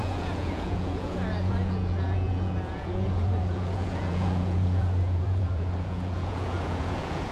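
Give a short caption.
Small waves washing up a sandy beach, with beachgoers' voices in the background and a steady low drone underneath.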